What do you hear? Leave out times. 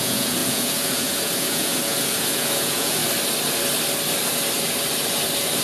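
Brother Speedio S700X1 CNC mill face-milling with an 80 mm, six-insert shell mill at 2100 rpm under flood coolant: a steady hiss of coolant spray over the running cut.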